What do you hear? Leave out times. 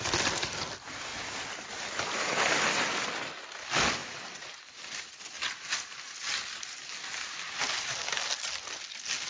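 Steady rustling and crinkling, with irregular louder crackles.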